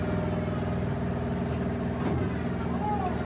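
Steady low mechanical hum made of several unchanging tones, from a machine running in the background.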